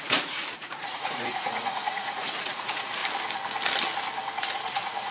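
Battery-powered toy rescue helicopter: a click less than half a second in, then its small electric motor runs with a steady whine and a light ticking.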